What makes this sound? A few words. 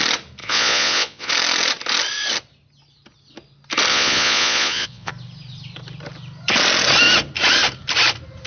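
impact wrench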